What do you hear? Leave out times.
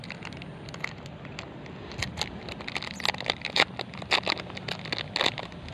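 Small plastic wrapper being crinkled and torn open by hand: a run of irregular sharp crackles.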